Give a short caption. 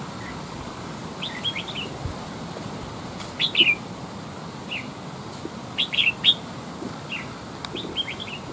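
Red-whiskered bulbuls calling, a long run of short, sharp chirps coming in irregular clusters, the territorial calling that a fight trap's caged decoy draws from a wild bird.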